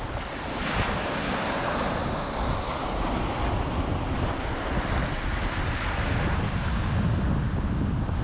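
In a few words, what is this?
ocean waves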